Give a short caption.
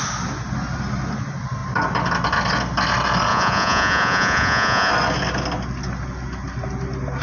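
Heavy diesel engines of dump trucks and an excavator running.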